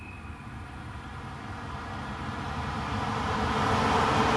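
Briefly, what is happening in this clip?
Passenger express train passing over a level crossing.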